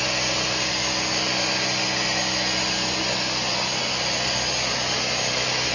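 Upright vacuum cleaner's motor running steadily: an even whoosh of air with a low motor hum and a thin high whine.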